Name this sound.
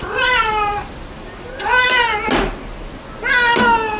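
cat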